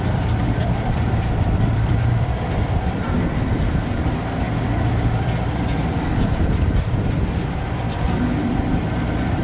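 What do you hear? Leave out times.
Tractor engine running steadily while towing and powering a round baler, the engine's drone mixed with the baler's mechanical rattle as it picks up hay.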